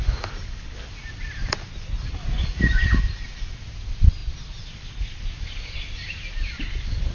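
Wind buffeting the microphone over water splashing around a kayak being paddled, with a few sharp clicks and short knocks.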